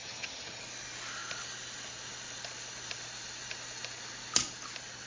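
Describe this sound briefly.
898D rework station's hot-air nozzle blowing with its airflow turned up: a steady hiss over a faint hum.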